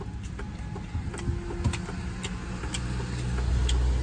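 Low vehicle engine rumble that swells about three seconds in, with soft clicks of chewing and handling roast chicken.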